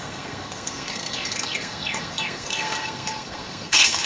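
Birds chirping in a run of quick falling chirps, then about four seconds in a single loud sharp crack as a long-seized wheel lug nut suddenly gives under a long breaker bar.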